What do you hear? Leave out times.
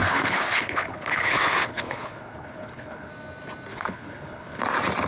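Cardboard toy box being handled, turned over and slid against a table, making about four bursts of scraping and rustling.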